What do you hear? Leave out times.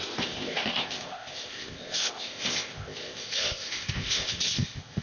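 People talking as they walk.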